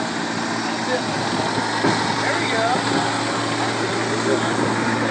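Steady low bass tone from two Sundown ZV15 15-inch subwoofers playing inside the sealed car during a timed SPL metering run, heard muffled through the closed body. It holds without change, with one small tick about one and a half seconds in.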